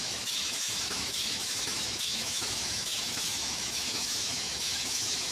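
High-speed aerosol can filling and crimping line running: a steady loud hiss with mechanical noise beneath.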